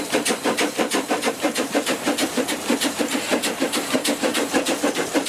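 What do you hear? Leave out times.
Small steam tram locomotive working under way, its exhaust chuffing in a quick, steady rhythm over a hiss of steam.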